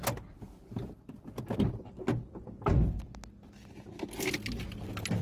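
Inside a slowly moving car: scattered clicks and light rattles, a heavy thump about three seconds in, and a low engine hum toward the end.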